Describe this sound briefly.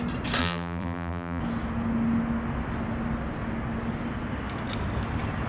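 Wood fire burning in a CAGEDBIRD large wood stove under a steady background noise, with a few sharp pops or clinks.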